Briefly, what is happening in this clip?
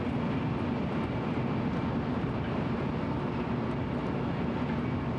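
Steady running noise inside a JR Central N700 series Shinkansen motor car at speed: a broad, even rumble of wheels, rails and air.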